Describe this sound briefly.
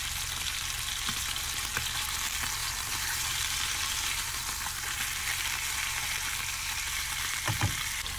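Chicken pieces sizzling steadily in olive oil in a nonstick frying pan, with a few light knocks of metal tongs against the pan as the pieces are turned.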